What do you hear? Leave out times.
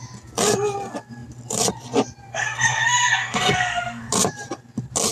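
Chickens clucking and a rooster crowing repeatedly, call after call, with scattered sharp clicks and knocks in between over a steady low hum.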